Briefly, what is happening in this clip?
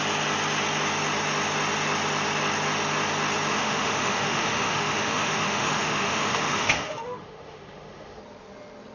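Vacuum pump of a Vacuum Former 725 FLB switched on, running steadily with a rushing noise over a hum as it draws the heated styrene sheet down onto the mould.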